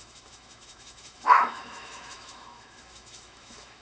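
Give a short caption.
Dried herb seasoning shaken from a plastic shaker jar over food in a slow cooker.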